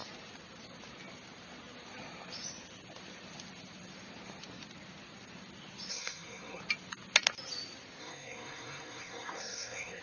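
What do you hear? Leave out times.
A steady, unbroken high-pitched drone of chirring insects, cricket-like.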